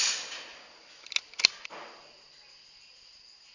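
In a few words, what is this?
air rifle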